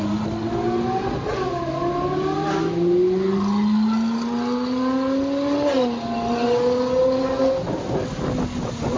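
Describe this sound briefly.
Ferrari 458's V8 running at a steady note.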